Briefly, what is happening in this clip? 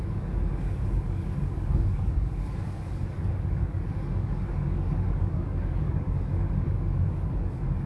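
Car driving at town speed, heard from inside the cabin: a steady low rumble of engine and tyres on the road.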